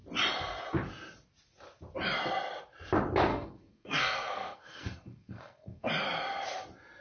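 A man's heavy, forceful breaths during alternating dumbbell curls, coming roughly every one to two seconds in time with the reps. There are a couple of dull knocks, the loudest about three seconds in.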